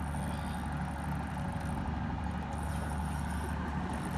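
Fishing boat's engine running steadily at idle, a constant low drone.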